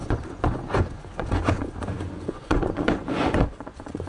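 MaxTrax nylon recovery boards knocking, clacking and scraping against the mount and the diamond-plate canopy door as they are set back into a quick-release mount: irregular clatter, busiest around three seconds in.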